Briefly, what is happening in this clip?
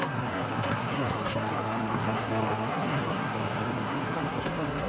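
Steady engine and road noise inside a moving car's cabin.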